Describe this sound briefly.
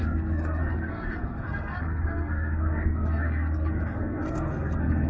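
A flock of geese honking continuously, many calls overlapping, over the steady low hum of the kayak's motor.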